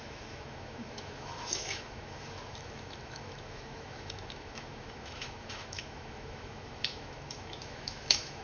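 Snow crab shell cracking and snapping as the legs are broken apart by hand, with a rustling scrape about two seconds in and a few sharp cracks near the end, the loudest just before it stops. A steady low hum lies underneath.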